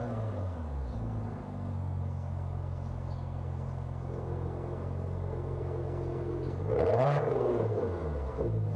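Maserati Ghibli's twin-turbo V6 breathing through a Quicksilver valved stainless steel sports exhaust in Sport mode, idling steadily with two quick throttle blips, one right at the start and one about two-thirds of the way through, each rising in pitch and falling back to idle.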